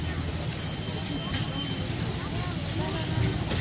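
SNCF 140 C 38 steam locomotive, a 2-8-0, rolling slowly at low speed: a steady low rumble with a faint high hiss over it, under crowd chatter.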